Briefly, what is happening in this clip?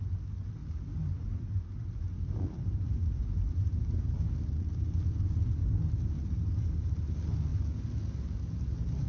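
Car driving on a wet road in heavy rain: a steady low rumble with an even hiss of rain and wet tyres.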